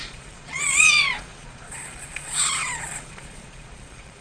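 Newborn kitten mewing twice: a high, wavering cry about a second in, then a fainter, falling one.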